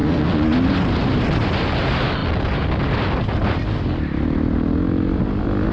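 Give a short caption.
Motocross motorcycle engines racing, revving up and falling back again and again as the throttle is opened and shut.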